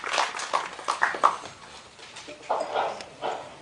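Speech only: a man's last few words over a microphone, then a quieter stretch with faint, voice-like sounds.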